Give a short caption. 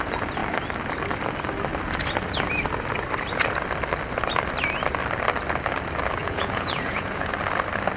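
Steady monsoon rain pattering on shallow water and a fishing net, with small birds chirping now and then.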